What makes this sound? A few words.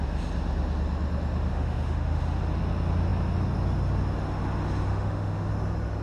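mobile crane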